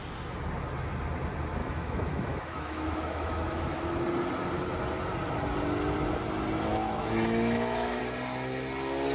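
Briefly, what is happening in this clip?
A turbocharged Lancia Delta on the dyno, its engine revved in short blips while the anti-lag system fires a rapid string of bangs and crackles.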